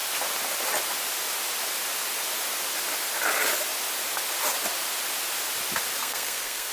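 Steady hiss of background noise with a few faint clicks and rustles. The loudest, a brief papery rustle about three and a half seconds in, comes as a hand brushes over a cardboard target.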